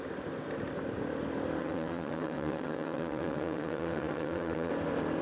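Motorcycle engine running steadily while riding along a narrow road, heard from the bike's onboard camera, getting gradually louder.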